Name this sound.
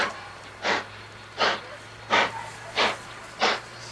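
steam locomotive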